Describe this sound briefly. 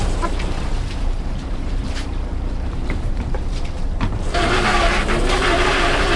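Lobster boat's engine running steadily while the trap hauler pulls a lobster trap up to the rail.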